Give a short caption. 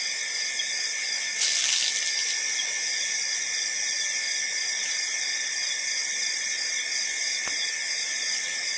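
Steady, high-pitched night insect chorus of crickets calling continuously at the waterhole.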